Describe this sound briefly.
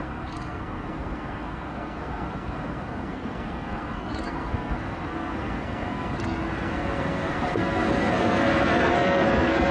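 Freight train of tank wagons headed by two electric locomotives approaching and passing, its rolling rumble growing steadily louder.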